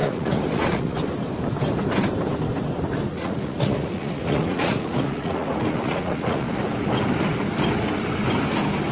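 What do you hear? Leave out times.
John Deere 1433 small square baler working at full tilt, pulled by a tractor: a steady loud mechanical clatter with rapid, repeated clacking from the plunger and moving parts as hay is compressed and pushed out along the bale chamber.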